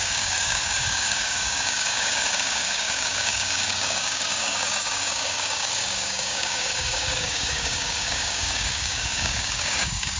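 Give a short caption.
Saker 4-inch 20V cordless mini chainsaw running, its chain cutting through a pressure-treated 2x8 board. It makes a steady high whine that slowly falls in pitch.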